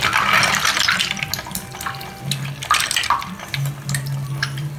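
Hands sloshing in a basin of soapy water, with small splashes and drips as plastic toy figurines are lifted out.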